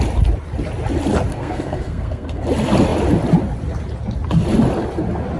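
Small lake waves lapping against moored skiffs and a stone wall in soft, irregular splashes.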